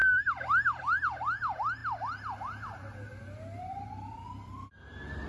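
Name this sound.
ambulance siren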